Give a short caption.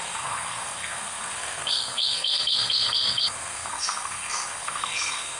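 Birds chirping and calling.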